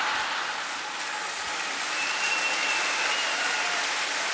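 Large audience applauding, a steady wash of clapping from a big crowd.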